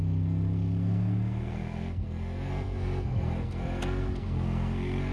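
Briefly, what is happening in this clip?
Carbureted 4.8-litre V8 with headers in a 1999 Chevrolet S10 pickup, heard from inside the cab under way.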